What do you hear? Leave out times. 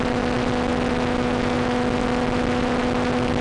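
A steady hum at one constant pitch, with fainter overtones, over an even hiss, recorded on the FPV ground station's video-link audio. The pitch does not change.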